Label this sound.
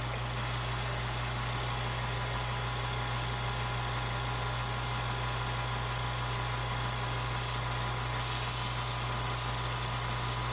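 airbrush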